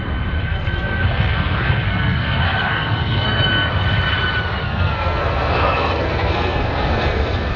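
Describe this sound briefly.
Icelandair Boeing 757 twin-jet airliner on landing approach: a loud, steady jet engine rumble with a high engine whine on top.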